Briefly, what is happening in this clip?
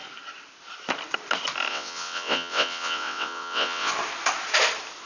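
Fingers typing on a laptop keyboard: soft, irregular key clicks.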